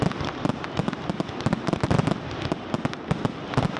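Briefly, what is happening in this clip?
Fireworks display in a dense, continuous barrage.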